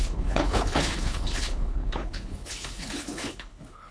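Cardboard boxes being handled and opened: repeated scuffs, rustles and light knocks of cardboard, over a low rumble that fades out about halfway through.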